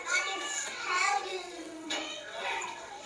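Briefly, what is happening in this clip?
A young child talking in the recorded clip, the words not clear, heard as it plays over the room's speakers.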